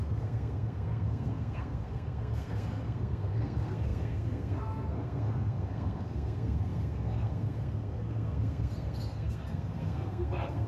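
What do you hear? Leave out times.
Steady low rumble of the Resciesa funicular car running downhill on its track, heard from inside the cabin, with people talking over it.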